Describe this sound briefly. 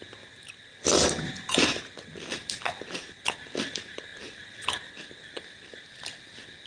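Foil and paper packaging of a Kinder Joy egg crinkling and tearing as it is opened and unfolded. It comes in one long stretch and a shorter one after it, with a sharp tap and light clicks before them.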